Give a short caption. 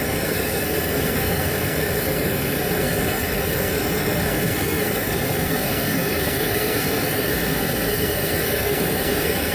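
Brazing torch flame burning with a steady rushing hiss while a copper refrigerant line is brazed to repair a leak.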